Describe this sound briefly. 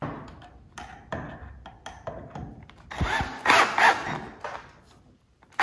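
Milwaukee cordless drill/driver driving a screw into the motor housing of a DeWalt miter saw.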